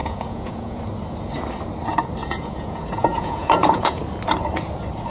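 Light clinks and knocks of metal camping cookware, a mess tin and pot, being handled and set down, with the loudest pair of knocks about three and a half to four seconds in.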